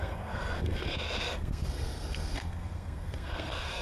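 Gloved hands crumbling a lump of dug soil, faint rustling with a scatter of small crackles and clicks, busiest about a second in.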